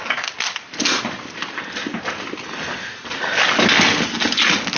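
Scattered clicks, knocks and rustling of things being handled, louder in a stretch of rustling about three-quarters of the way through.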